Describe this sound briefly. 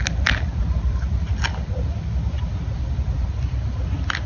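Fingers handling and peeling back a stiff banana leaf.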